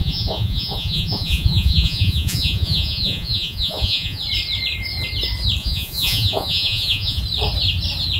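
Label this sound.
animal calls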